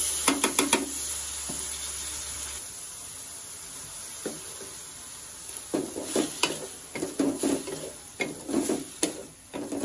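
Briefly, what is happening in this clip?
Wooden spatula stirring and scraping chicken pieces with tomatoes in an aluminium kadai, over a steady low sizzle of the food frying in ghee.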